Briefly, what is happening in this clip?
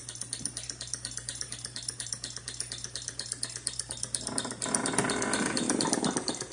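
Small Stirling hot-air beam engine running, its moving parts and belt drive making a faint, rapid, regular ticking.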